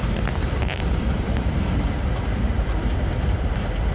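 Steady low rumble of a train at the station, with wind buffeting the microphone and a couple of short clicks under a second in.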